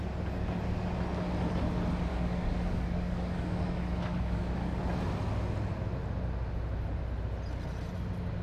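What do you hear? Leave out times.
John Deere 470G excavator's diesel engine running hard under load while its bucket scrapes and drags soil.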